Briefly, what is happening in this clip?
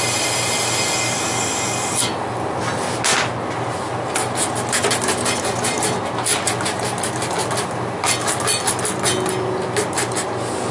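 Steady high hiss of water being forced through an air chuck into a collapsed inner tube inside a radial tyre.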